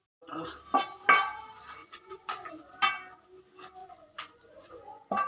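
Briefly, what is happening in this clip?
Metal spatula scraping and tapping a frying pan, and the pan knocking on a steel kadai as fried onions and spices are scraped into the gravy: a run of separate clinks and knocks, several ringing briefly.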